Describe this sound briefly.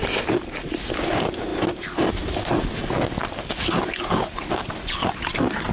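Shaved ice being bitten and chewed close to the microphone.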